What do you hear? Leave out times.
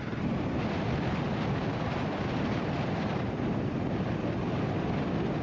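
Vehicle on the move, its engine running under steady road and wind noise.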